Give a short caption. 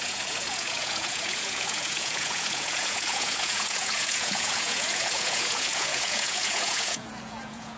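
Water from a small ornamental rock waterfall splashing steadily into its pool, growing louder.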